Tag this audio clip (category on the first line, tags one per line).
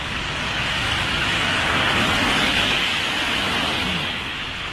Sound effects > Vehicles
field-recording
car
drive
automobile
rainy
vehicle